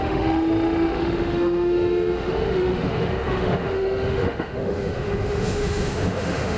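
Running sound inside a Keikyu 1500-series electric train car: steady rumble of wheels and car body with the whine of its Mitsubishi IGBT-VVVF inverter and traction motors, the whine slowly rising in pitch as the train picks up speed. The loudness dips briefly a little past the middle.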